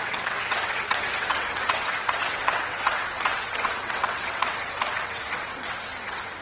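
Ringside audience applauding, with clapping that falls into a steady beat of about two to three claps a second and eases off slightly near the end.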